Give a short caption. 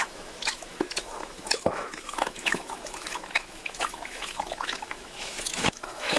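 Close-miked wet eating sounds of a person eating rice and curry by hand: chewing, lip smacks and sucking, with many quick clicks and wet squelches.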